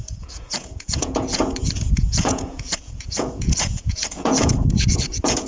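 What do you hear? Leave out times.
Repeated quick scrapes of a ferro rod being struck over tinder to throw sparks and light a fire.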